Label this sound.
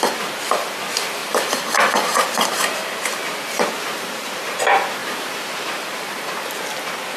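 spoon stirring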